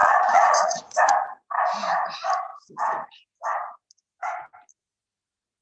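A dog barking repeatedly, a quick run of loud barks that grow fainter and more spaced out before stopping about four and a half seconds in.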